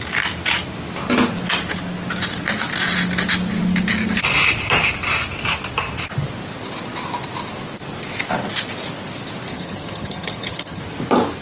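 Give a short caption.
Scissors cutting through thin red card in a long run of snips, with a few sharp clicks in between.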